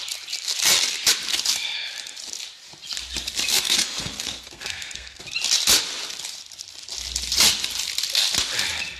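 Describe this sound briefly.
A cardboard parcel in plastic wrapping being torn open by hand: loud crinkling and rustling of plastic and paper, with many sharp rips and crackles.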